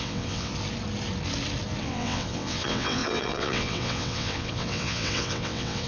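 Sliced pork being mixed by a gloved hand in a stainless steel bowl, with a quick cluster of metallic clinks about halfway through, over a steady background hum.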